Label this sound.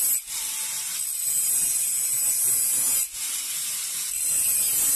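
angle grinder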